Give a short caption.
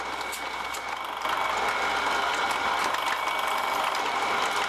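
Thin bamboo strips being drawn through a wooden tool.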